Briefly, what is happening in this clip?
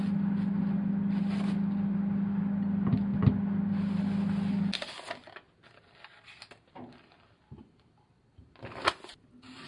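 Cling film crinkling and rustling around a sushi roll.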